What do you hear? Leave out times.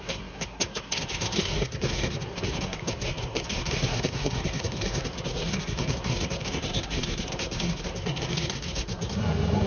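Noorduyn Norseman's nine-cylinder radial engine just after start, turning the propeller.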